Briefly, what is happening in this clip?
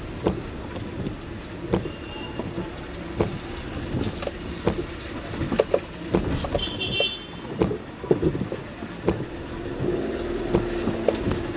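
Car driving through city traffic in monsoon rain, a steady road and engine noise with scattered ticks. Vehicle horns beep briefly several times.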